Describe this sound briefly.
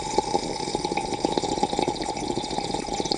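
Drinking from a mug close to the microphone.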